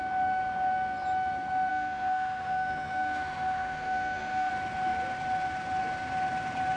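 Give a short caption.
A diesel-electric locomotive, KAI class CC 206, approaching and drawing close at the head of a short train.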